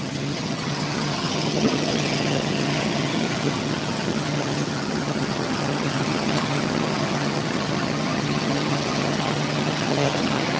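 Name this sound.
ambient noise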